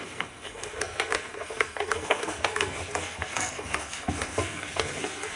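A steam iron being set down and pressed over cotton fabric on an ironing mat, with many small irregular clicks, taps and rustles of the iron and the cloth being handled.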